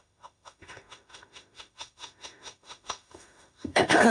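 An ink dauber is rubbed in quick short strokes, about four or five a second, along the edge of a cardstock panel, a faint dry scuffing. Near the end, a loud cough.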